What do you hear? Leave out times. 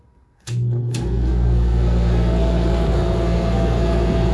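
1982 Airtemp 18,500 BTU window air conditioner switched on.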